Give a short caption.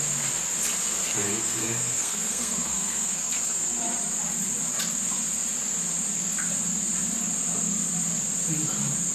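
Steady high-pitched insect chorus, crickets trilling without a break, over a low hum with occasional soft clicks.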